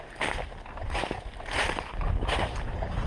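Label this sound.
footsteps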